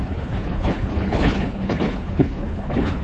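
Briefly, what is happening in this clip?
Passenger coach rolling along the track, heard from an open window: steady running noise and air rush, with irregular clicks and clatter of the wheels over rail joints and a steady low hum beneath.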